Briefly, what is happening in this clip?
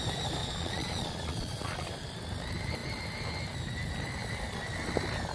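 Small electric drive motor of a homemade radio-controlled model bulldozer whining as it drives over sand.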